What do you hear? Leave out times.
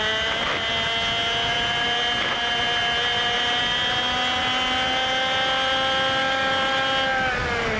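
IAME X30 125cc two-stroke kart engine at racing speed. Its pitch climbs.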